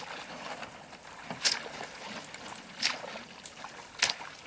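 Footsteps wading through shallow water in waders: four sloshing steps, about one every second and a half.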